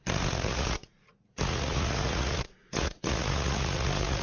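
Pneumatic air chisel hammering against seized plastic slides on a snowmobile skid's rails, trying to break them free. It runs in short bursts of about a second, then runs on steadily from about three seconds in.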